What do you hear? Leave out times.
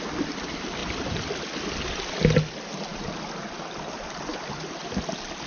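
Small mountain stream running over rocks: a steady rushing trickle.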